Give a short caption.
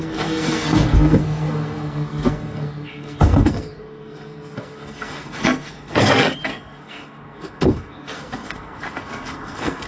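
Cardboard box and white foam packing being handled as a diesel heater is lifted out and unwrapped, with scraping and rustling. Several sharp knocks follow as the heater and foam pieces are set down on the plywood van floor.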